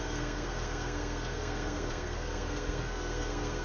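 Steady mechanical hum of a machine running, with a faint tone that pulses on and off.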